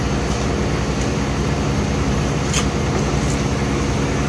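Steady low mechanical hum, with a few faint light clicks over it.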